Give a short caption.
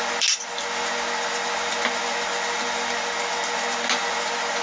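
A steady background hum.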